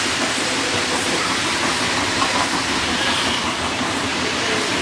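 Model electric train running on metal layout track, a steady rolling rumble of wheels and cars.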